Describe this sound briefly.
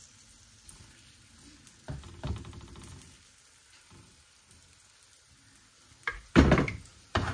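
Spoon spreading batter around an oiled nonstick frying pan, with faint frying sizzle.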